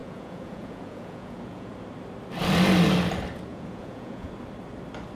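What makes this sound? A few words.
sewing machine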